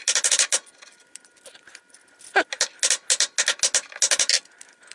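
A vacuum tube's base being knocked repeatedly against a particle-board desk to loosen it from the glass envelope: a quick run of rapid knocks, then a longer run of rapid knocks about two and a half seconds in.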